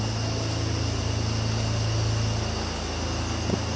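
Steady nighttime chorus of crickets, several high shrill tones layered together, over a low steady hum.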